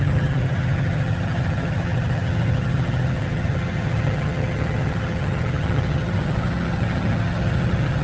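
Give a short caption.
Belarus MTZ-320.4 tractor's Lombardini three-cylinder diesel running at a steady, even speed as the tractor creeps up a ramp.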